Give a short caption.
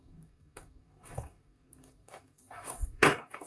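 Rolled newspaper tubes rustling and scraping against each other as they are pushed through a woven paper-tube border.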